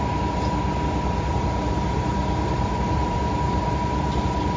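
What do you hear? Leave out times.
Steady drone of diesel-powered concrete pumping equipment: a concrete line pump running with the mixer truck that feeds its hopper. A steady high whine runs through it.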